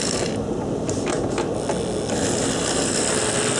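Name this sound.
model trolley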